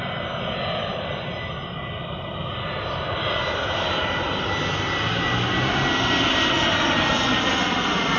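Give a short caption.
An Airbus A320-214 airliner's CFM56-5B turbofan engines pass low overhead on approach to land.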